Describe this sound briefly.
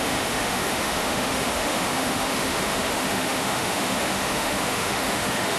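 Wesumat rollover car-wash gantry brushing a car: rotating textile brushes sweeping over the wet body make a loud, steady rushing, with a faint hum from the drive motors underneath.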